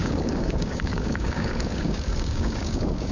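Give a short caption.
Scott Ransom 910 full-suspension mountain bike descending a dirt trail: tyres rolling over the ground, with the chain and frame rattling in many small clicks and knocks over bumps, and wind buffeting the action camera's microphone in a steady low rumble.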